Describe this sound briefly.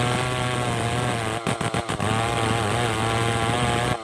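Stihl 070 two-stroke chainsaw running at high revs while ripping lengthwise along a squared timber. The engine pitch wavers up and down under load.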